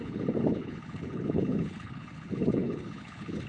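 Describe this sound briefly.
Single-cylinder diesel engine of a two-wheel walking tractor running while it pushes rice straw.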